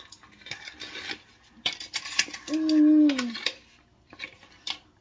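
Paper cupcake liners crinkling and rustling as they are peeled apart from a stack, with short crackles throughout. Midway a child hums one long 'mmm' that falls in pitch at its end while tasting brownie batter.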